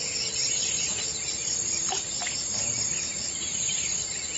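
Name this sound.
insects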